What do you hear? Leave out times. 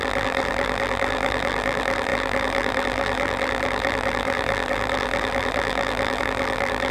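An engine idling steadily, an even hum with a fast, regular pulse and no change in speed.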